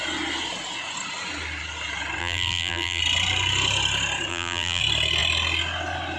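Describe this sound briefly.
Massey Ferguson 7250 DI tractor's three-cylinder diesel engine running steadily as it pulls a trailer through shallow water.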